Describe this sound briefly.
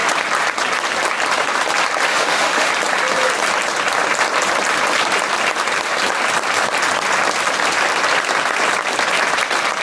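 Audience applauding steadily: a large crowd clapping.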